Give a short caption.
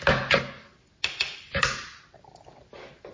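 A metal spoon knocking and scraping against a plastic spoon and a plastic mixing bowl.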